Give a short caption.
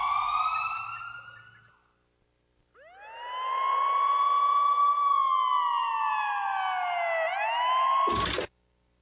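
Ambulance siren wailing in slow falling and rising sweeps.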